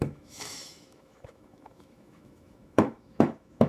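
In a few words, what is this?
knocking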